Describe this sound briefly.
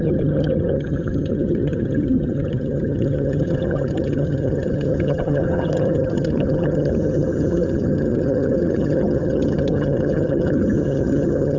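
Underwater sound of water and bubbling, picked up by a camera below the surface: a steady, muffled churning rumble with little high end.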